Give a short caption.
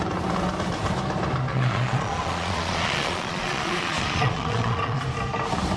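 Mirage volcano show in eruption.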